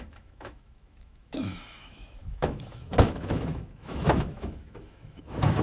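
A microwave oven's metal case being loaded into a pickup truck bed: a short scrape, then about four knocks and thumps as it is set down and shoved into place, the loudest about three seconds in.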